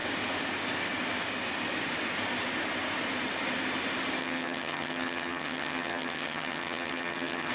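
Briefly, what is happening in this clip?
Train running past on the tracks: a loud, steady rush of wheel and rail noise.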